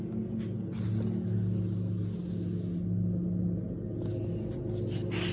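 A steady low hum with a slow throb, with soft rustles and clicks of a paperback's pages being handled, thickest near the end.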